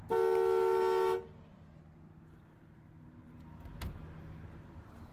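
The 1994 Chevy C1500 pickup's horn going off once, set off by accident during steering-wheel work: a steady two-note blare about a second long. A single short click follows about three and a half seconds in.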